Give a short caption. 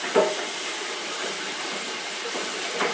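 Water running steadily from a laundry tub faucet into the tub, with a few light knocks as the faucet handle is worked.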